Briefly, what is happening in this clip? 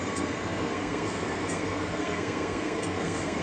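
Steady rushing noise with a low hum from the lit gas stove under a wok of heating oil, with a few faint crackles from the oil as it heats.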